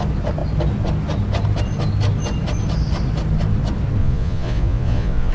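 Steady light clicking, about five clicks a second, from a 5 mm Allen key tool turning the lower bolt of a Honda Goldwing GL1500 front brake caliper. From about four seconds in it gets louder, with low handling thumps against the caliper and fork.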